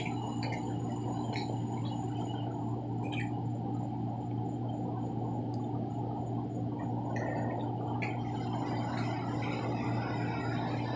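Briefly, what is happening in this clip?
Steady outdoor night background with no thunder: a constant low hum, faint high steady tones and scattered short chirps or clicks throughout.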